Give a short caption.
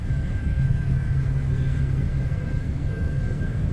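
Steady low engine rumble of a running vehicle or boat, with a thin steady high whine over it.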